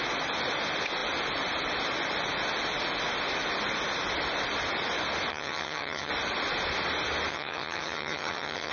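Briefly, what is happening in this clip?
Steady rush of water from a small waterfall pouring onto rocks, together with the stream flowing away below it.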